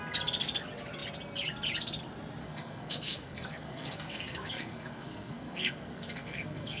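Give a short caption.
Pet budgerigars chirping in short, scattered calls while feeding.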